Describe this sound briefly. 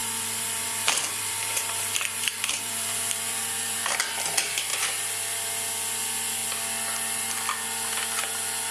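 Bizerba GLM-I weigh-price labelling machine running: a steady electric motor hum made of several fixed tones from its drive and conveyor. Scattered sharp clacks and knocks come as plastic trays are handled on the rollers and carried through.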